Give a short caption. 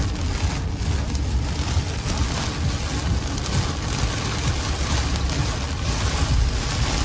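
Heavy rain hitting a moving car's roof and windshield, heard from inside the cabin over the steady rumble of tyres on the wet road.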